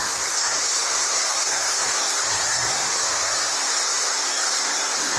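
Heavy rain falling steadily on a paved road and trees, an even, unbroken hiss.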